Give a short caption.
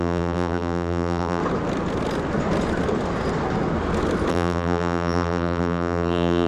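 Engines of heavy road traffic running close by, a steady low drone, heard from a stopped scooter.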